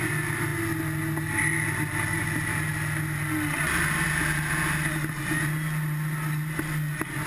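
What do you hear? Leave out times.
Engine of a tube-frame off-road buggy revving up and down again and again while crawling over rough, muddy terrain, picked up close by a camera mounted on the buggy.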